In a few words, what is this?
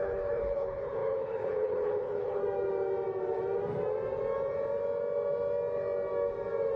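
siren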